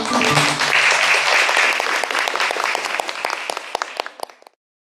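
A crowd of children and adults cheering and clapping, the applause thinning and fading out to nothing near the end.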